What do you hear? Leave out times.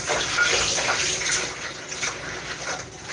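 Water running and splashing.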